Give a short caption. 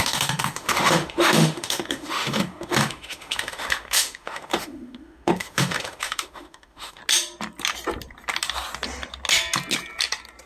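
Plastic clicks and snaps from a multi-button pencil case as its buttons are pressed and its spring-loaded drawers and lids pop open and are pushed shut. The clicks come in quick irregular clusters.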